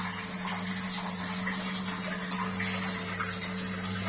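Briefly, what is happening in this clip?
Water poured into a hot kadhai of fried masala and potatoes, setting off a continuous hiss and sizzle, over a steady low electrical hum.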